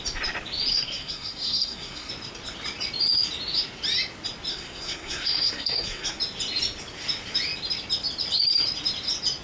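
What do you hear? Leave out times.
Many domestic canaries chirping and singing together.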